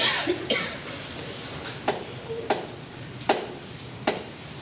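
Hushed meeting room during a moment of silence: a brief small vocal sound right at the start, then about five sharp, isolated clicks or knocks at irregular intervals of roughly a second.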